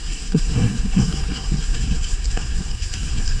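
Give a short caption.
Underwater ambience heard through a camera housing while a speargun is held out: a steady low rumble of water with scattered short knocks and clicks.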